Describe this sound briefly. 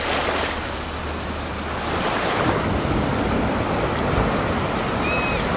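Ocean waves breaking and washing up a shore.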